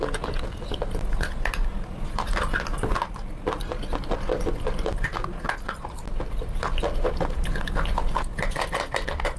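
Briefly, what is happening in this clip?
White slate pencils being bitten off and chewed: continuous crunching made of many sharp, rapid clicks and crackles.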